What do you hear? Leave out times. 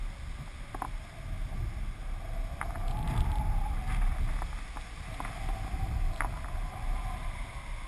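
Wind rushing over a camera mounted on a flying kite.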